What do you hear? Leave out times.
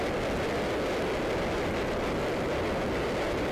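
Loud, steady wind rush over the onboard camera's microphone as an F-27Q Stryker electric flying-wing model flies, mixed with its motor and propeller noise, with a thin steady whine above.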